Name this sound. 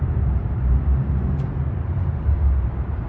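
ambience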